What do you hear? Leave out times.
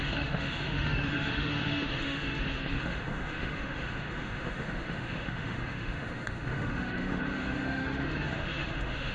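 A vehicle engine running under way.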